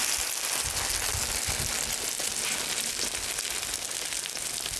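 Skewers coated in flour and egg frying in hot oil in a pan: a steady sizzle with dense fine crackling.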